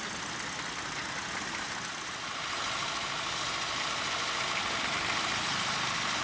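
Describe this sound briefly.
Vintage tractor engines, among them a Massey Ferguson 35's, running steadily while pulling mounted ploughs through stubble.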